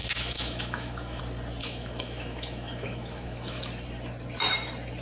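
A metal spoon lightly clinking and scraping in a bowl during a meal, a handful of faint separate clicks over a low steady room hum.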